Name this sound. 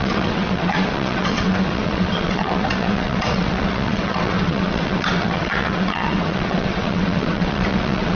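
hand tools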